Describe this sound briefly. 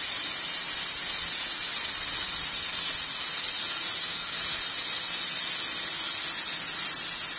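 Band sawmill running.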